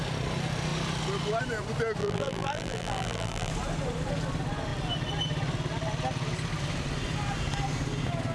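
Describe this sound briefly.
Road traffic beside a walking crowd.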